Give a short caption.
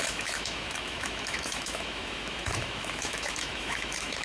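A shiny foil baseball-card pack wrapper being torn open and crinkled by hand: irregular crackles and rustles.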